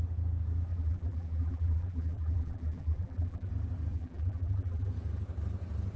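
1970 Morris Minor 1000's four-cylinder A-series engine idling steadily on the choke, a low, even running note; it is getting choked up, running rich with the choke out.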